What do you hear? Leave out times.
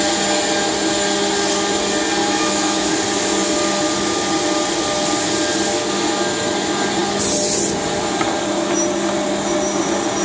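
OTT Tornado edgebanding machine running: its motors and trimming units give a steady multi-toned whine over a continuous hiss.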